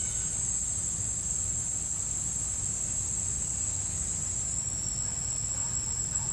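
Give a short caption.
Insects trilling in a steady, high-pitched drone, with a low rumble underneath.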